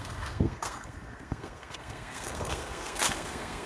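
A car door shutting with one heavy thump at the very start, then faint footsteps on gravel with wind buffeting the microphone.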